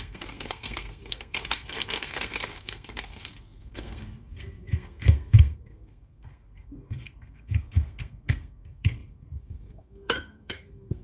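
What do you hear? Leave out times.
Dessert being put together in a glass bowl: scattered clinks and knocks.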